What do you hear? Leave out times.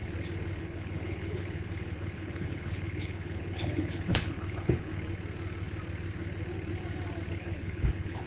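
A steady low engine hum, unchanging throughout.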